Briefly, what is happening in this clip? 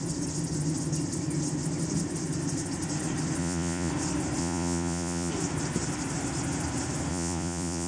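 Honeybee colony humming steadily in an open top bar hive, a low, even drone. The bees are calm and unsmoked, not alarmed.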